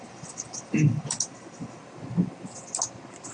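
A few faint, sharp computer mouse clicks, about a second and a half apart, as a file is saved and a folder is opened on the computer.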